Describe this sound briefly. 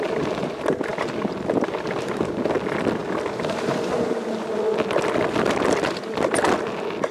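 Downhill mountain bike running fast over a loose gravel trail: a constant rush of tyre and gravel noise with frequent rattles and knocks from the bike over bumps, and wind on the microphone.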